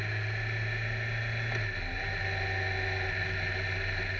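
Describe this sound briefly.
BMW K1300R's inline-four engine running steadily on the move.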